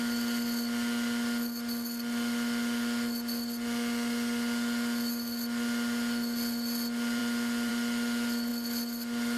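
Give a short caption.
JET bench grinder running with a steady hum while a high-speed steel fly cutter bit is pressed against its stone wheel in repeated short bouts of grinding, with pauses between as the bit is checked.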